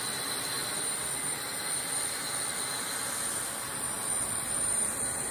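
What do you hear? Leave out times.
Airbus A319 auxiliary power unit (APU), the small gas turbine in the tail cone, running with a steady rushing exhaust noise and a high whine.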